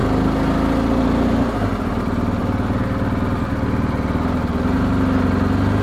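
BMW R1250 GS Adventure's boxer-twin engine running at low revs as the motorcycle rolls slowly, the engine note dipping briefly about one and a half seconds in.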